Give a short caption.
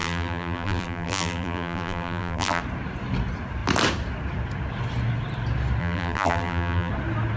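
Honor guard rifle drill.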